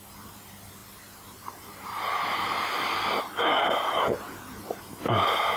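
A person's breath close to the microphone. A long, breathy exhale starts about two seconds in, a sharper breath follows a second later, and another sudden, loud breath comes near the end.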